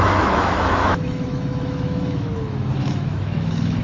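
Outdoor background noise: a loud, even rush that cuts off suddenly about a second in, giving way to a quieter low, steady engine-like hum with a faint falling whine.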